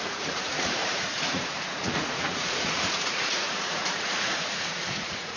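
Wind and sea rushing around a sailing catamaran under way in a fresh breeze, with wind buffeting the microphone. A few short knocks come through the rushing noise.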